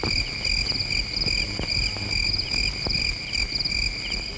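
Crickets chirping in a steady, high, pulsing trill, with a few faint ticks.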